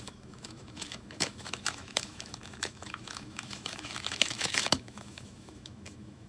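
Crinkling and crackling of trading-card pack wrappers and cards being handled: a run of small crackles, busiest around three and a half to four and a half seconds in, that stops suddenly about four and a half seconds in.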